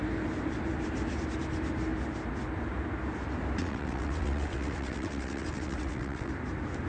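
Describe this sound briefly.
Steady hum of busy road traffic.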